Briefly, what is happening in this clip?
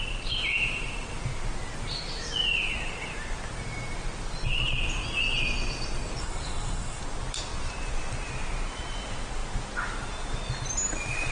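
Woodland birds singing.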